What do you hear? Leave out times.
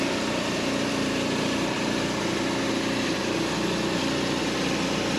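Portable sawmill's engine running steadily.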